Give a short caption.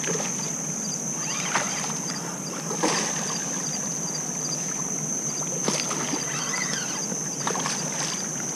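Water splashing and sloshing as a hooked red drum thrashes at the surface close to the bank, with a few sharp clicks along the way.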